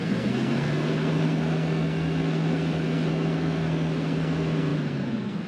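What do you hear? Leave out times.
TYM T474 compact tractor's diesel engine running under work. Its pitch dips and picks back up several times.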